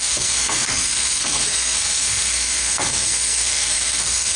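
Thick amberjack fillets sizzling steadily in butter in a nonstick frying pan, with a few light clicks as a metal spatula touches the pan and lifts a fillet.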